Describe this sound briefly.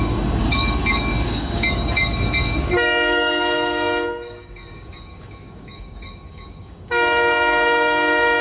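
California Western No. 64 diesel locomotive running heavily as it rolls past, its wheels clicking over the rail joints.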